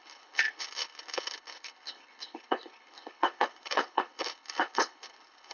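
A series of small, sharp clicks and taps from small brass lock pins and the lock plug being handled: one click just under a second in, then about nine quick clicks in the middle of the stretch.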